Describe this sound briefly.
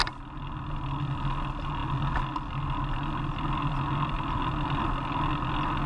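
Wind rushing over the microphone of a handlebar-mounted action camera on a moving road bike, mixed with tyre and road noise. A few brief knocks come from bumps in the road.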